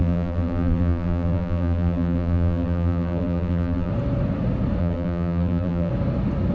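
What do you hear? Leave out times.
Automatic car wash machine running steadily around the car, heard from inside the cabin as a loud, even rumble with a faint steady whine.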